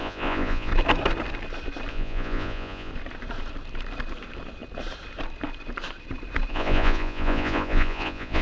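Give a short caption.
Mountain bike descending a loose, rocky trail: tyres crunching and skittering over stones, with the bike frame and parts rattling and knocking over the bumps, picked up by a helmet-mounted camera.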